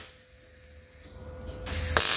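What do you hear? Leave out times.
Arc welding on a steel bumper.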